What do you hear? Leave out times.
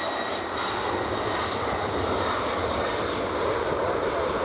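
Boeing 767's General Electric CF6 turbofan engines at takeoff power on the departure roll.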